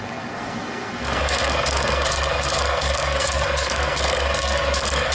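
Rhythmic mechanical clicking and clatter, about four to five strokes a second, setting in about a second in and running on steadily. Before it there is only a faint hum.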